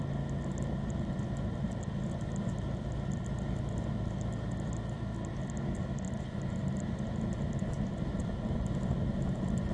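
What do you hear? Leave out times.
John Deere lawn tractor's engine running at a steady pitch while the tractor pushes snow with a front push blade.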